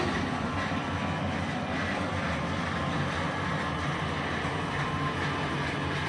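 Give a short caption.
Air bubble pouch making machine and its stacking unit running: a dense, steady mechanical noise with a low hum that starts abruptly at the outset.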